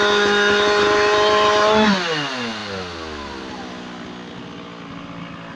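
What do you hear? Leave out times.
Two-stroke chainsaw held at high revs.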